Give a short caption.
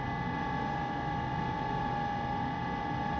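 A steady machine hum: several unchanging high whining tones over a low rumble, holding at one level throughout.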